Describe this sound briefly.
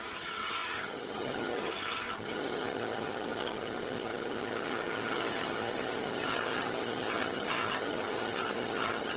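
Wood lathe running with a steady hum while a hand-held turning tool cuts a walnut bottle stopper blank.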